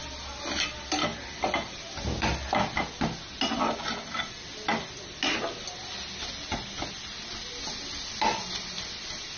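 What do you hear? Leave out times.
Chopped green amaranth leaves frying in a pan while a spatula stirs and scrapes them.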